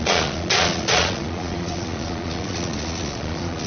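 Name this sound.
hammer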